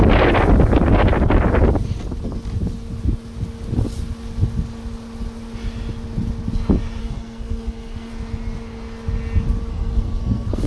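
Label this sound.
beehive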